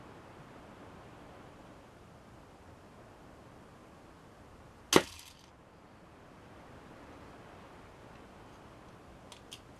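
A miniature horn-and-sinew composite crossbow of about 35-pound draw is shot once about five seconds in: a single sharp snap with a short ring after it. A couple of faint clicks follow near the end.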